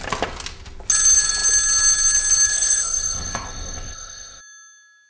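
A telephone bell ringing: a single ring that starts suddenly about half a second in, rings steadily, then fades away and cuts off to silence.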